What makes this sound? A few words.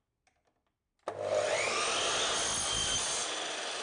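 mitre saw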